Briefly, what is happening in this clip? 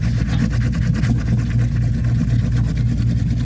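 Oil pastel scratching across paper in quick, short, repeated strokes, over a steady low hum. A few sharp clicks stand out.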